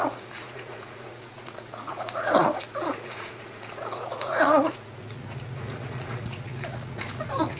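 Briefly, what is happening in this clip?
A Boston Terrier licking and nuzzling a Weimaraner's head.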